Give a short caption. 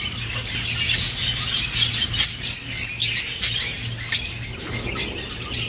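A flock of budgerigars chattering and warbling continuously, a dense mix of quick chirps and trills, over a faint low steady hum.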